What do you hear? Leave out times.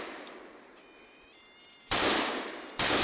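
Gunshots from an AR-15-style rifle.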